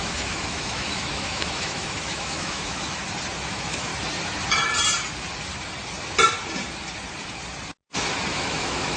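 Steady heavy rain hissing, with a distant vehicle horn sounding twice around the middle.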